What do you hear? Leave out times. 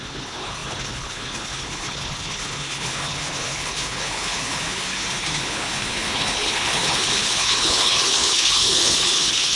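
An N-gauge model train running on its track.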